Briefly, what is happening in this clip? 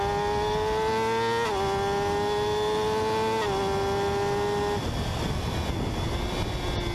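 Superbike engine heard from an onboard camera: it holds steady revs through a corner.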